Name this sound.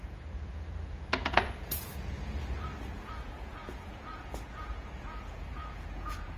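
coins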